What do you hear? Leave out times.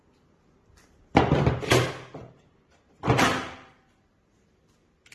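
Milwaukee PACKOUT hard-plastic tool tray being handled.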